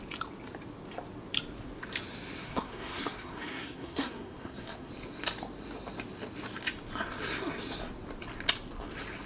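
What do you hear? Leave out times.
Close-miked mouth sounds of a man eating Arab rice and lamb with his fingers.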